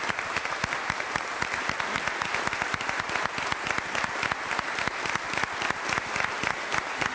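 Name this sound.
applause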